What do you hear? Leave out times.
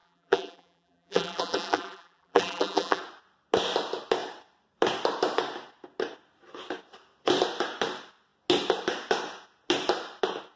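Tap shoes' metal taps striking a wooden floor, dancing the buffalo step (drop, shuffle, step) over and over in an even rhythm.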